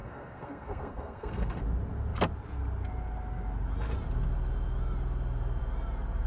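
VW Passat B6 2.0 FSI four-cylinder petrol engine cold-starting at about −27 °C: uneven cranking at first, a sharp click about two seconds in, then the engine catches and settles into a steady fast cold idle around 1000 rpm.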